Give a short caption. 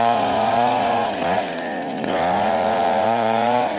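Stihl 070 large two-stroke chainsaw ripping lengthwise through a trembesi log under load.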